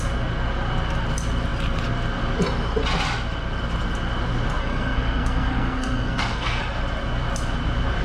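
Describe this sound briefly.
Steady droning kitchen background noise.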